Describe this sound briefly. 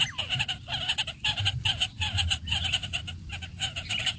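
Greater coucal nestlings giving fast, rasping begging calls, a rapid train of pulses.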